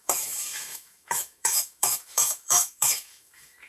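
A metal utensil scraping and knocking against a stainless steel bowl while mixing beetroot salad: one longer scrape near the start, then six quick knocks about a third of a second apart.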